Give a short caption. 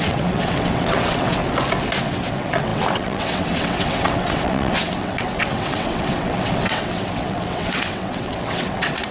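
Plastic bubble wrap crinkling and crackling as it is handled and pulled off a molded plastic part, in quick irregular clicks, over a steady low hum.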